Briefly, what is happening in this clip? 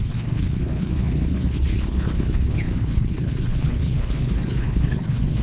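Insects trilling steadily at one high, even pitch over a steady low rumble, with a few faint clicks early on.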